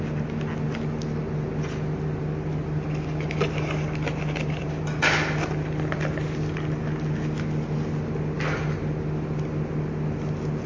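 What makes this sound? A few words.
plastic wrap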